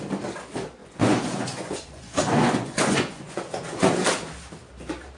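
Cardboard shipping box being torn open by hand: three noisy bursts of tape and flaps ripping, about a second apart.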